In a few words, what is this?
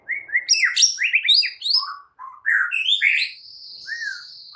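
shama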